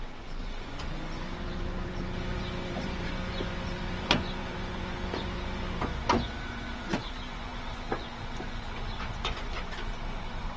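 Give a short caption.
A car's hood being opened and handled: a few sharp clicks and metal clunks over a steady low rumble.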